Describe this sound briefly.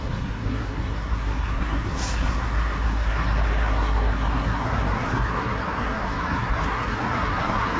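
Road traffic passing on a city street: cars and a van driving by, with steady engine and tyre noise.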